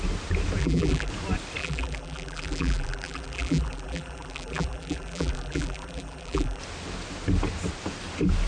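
Small waves slapping and knocking against the plastic hull of a Hobie Outback kayak as it moves through choppy sea, an irregular run of low, splashy thumps, one every half second to second.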